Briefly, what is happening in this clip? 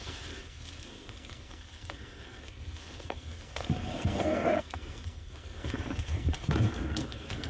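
Walking through dense dry scrub: footsteps on leaf litter, twigs snapping, and branches scraping and brushing past.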